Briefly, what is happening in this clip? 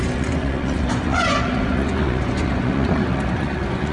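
Steady low mechanical hum of an idling vehicle engine, with a few short gull calls over it.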